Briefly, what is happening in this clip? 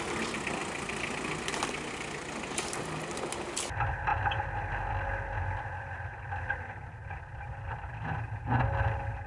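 Off-road 4x4 engine running at low revs while the vehicle crawls over rough forest ground, with repeated knocks and rattles from the body and suspension.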